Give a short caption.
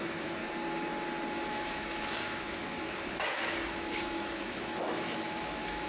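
Olive mill machinery running with a steady hum.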